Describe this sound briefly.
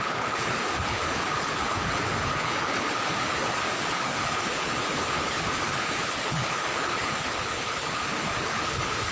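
Strong storm wind and heavy rain: a steady, even rushing noise with a thin steady tone running through it. Late on, gusts buffet the microphone in a cluster of low thumps.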